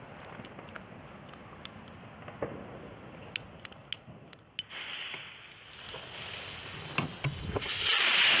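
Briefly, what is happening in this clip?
A few sharp clicks while the rocket is lit.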